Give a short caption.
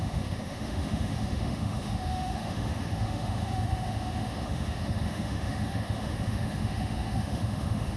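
Gleaner S67 combine harvester running steadily while harvesting soybeans: an even engine and machinery drone with a thin steady whine above it.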